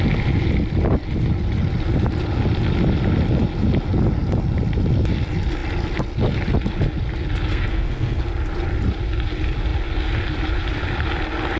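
Wind buffeting the camera's microphone as a gravel bike rides along a dirt track, with a steady tyre rumble and a few sharp rattling clicks over bumps. It cuts off suddenly near the end.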